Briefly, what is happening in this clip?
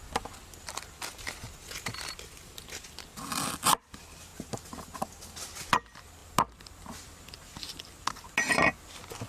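Cleaver chopping on a round wooden chopping board, cutting garlic and lemongrass.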